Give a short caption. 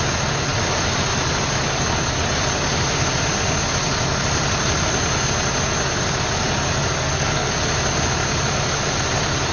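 Fire engine's diesel engine idling steadily.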